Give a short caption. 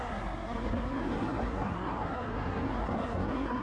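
Road traffic.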